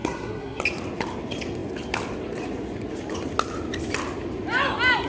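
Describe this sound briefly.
Voices talking with frequent, irregular sharp pops of pickleball paddles striking balls, over steady low background noise.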